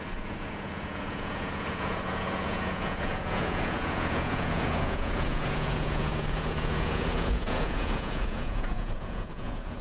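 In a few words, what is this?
truck engine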